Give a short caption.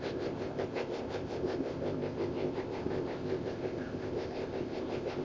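Steam rack locomotive H 2/3 No. 5, built 1894, working hard up the rack incline with a rapid, steady exhaust beat over a heavy rumble.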